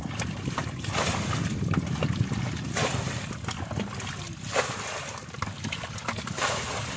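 Wind rumbling on the microphone over sloshing and splashing in ankle-deep muddy water, as people wade and grab at fish by hand, with a few sharper splashes.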